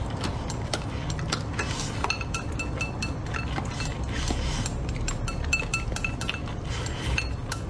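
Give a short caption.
Chopsticks clicking and scraping against a porcelain rice bowl as rice is scooped out, in scattered sharp clinks.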